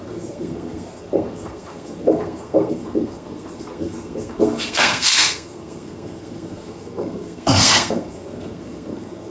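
Marker pen writing on a whiteboard: a run of short, soft scratchy strokes as letters are formed. Two louder hissing sounds come a little past the middle, and a short, sharper, louder noise about seven and a half seconds in.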